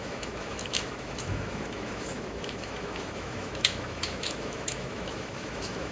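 Plastic parts of a Transformers Legacy Voyager Springer toy clicking as they are handled and pressed together, with a few sharp clicks; the loudest is about three and a half seconds in.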